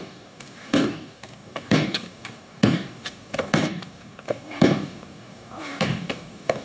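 A basketball bouncing on an asphalt driveway as it is dribbled: eight sharp slaps about a second apart, each with a short hollow ring from the ball.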